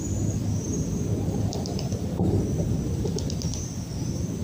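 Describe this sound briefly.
Steady low outdoor rumble.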